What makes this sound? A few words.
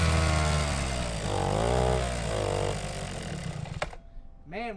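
scooter engine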